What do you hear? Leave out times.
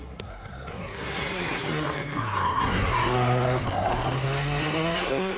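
Volvo 740 16V Turbo doing a burnout: the engine revs hard while the rear tyres spin and squeal.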